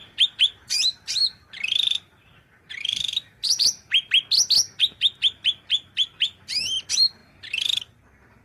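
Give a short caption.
Cucak ranting leafbird giving its fighting call, the call used to draw in a rival.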